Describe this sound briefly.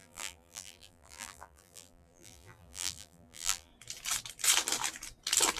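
A sealed trading-card box and its plastic card-pack wrappers being torn open by hand: several bursts of ripping.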